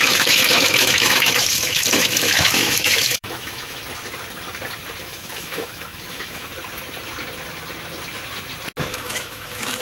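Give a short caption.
Tap water running and splashing into an aluminium pot as eggs are washed, with many light knocks and clinks.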